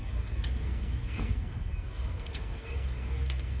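Steady low rumble of a Toyota car's engine and tyres heard from inside the cabin while driving, with a few light clicks and rattles.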